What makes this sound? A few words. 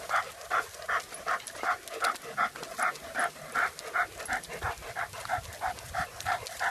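dog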